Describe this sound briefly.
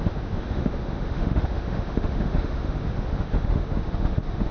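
Heavy wind rush over a model aircraft's onboard camera microphone while it glides.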